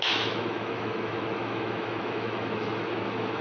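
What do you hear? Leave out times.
Steady droning hum of restaurant kitchen machinery.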